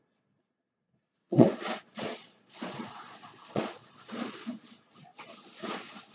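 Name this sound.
plastic bag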